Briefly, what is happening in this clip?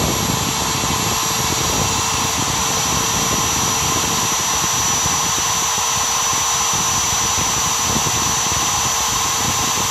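A DeWalt router spindle spins a two-flute upcut end mill on a Mostly Printed CNC as it takes a light finishing pass in steel. It makes a steady high whine over a constant cutting hiss.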